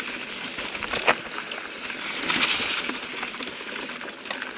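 Mountain bike riding over a rocky trail: tyre and frame noise over rock and grit, with two sharp knocks about a second in and a louder rush of noise around two and a half seconds in.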